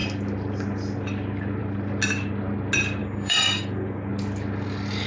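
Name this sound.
cutlery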